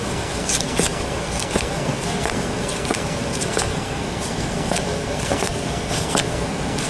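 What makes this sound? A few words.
knife chopping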